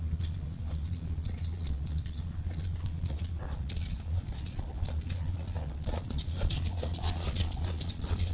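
Horse's hooves stepping on arena sand, walking and then picking up into a trot, over a low steady rumble.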